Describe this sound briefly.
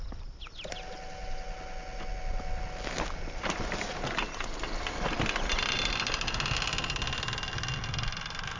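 Custom Suzuki RM-Z1000 hill-climb dirt bike.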